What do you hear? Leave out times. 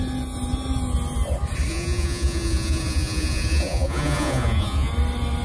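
Huina RC excavator's electric motors whining as the boom lifts and swings a bucket of sand over to the dump truck.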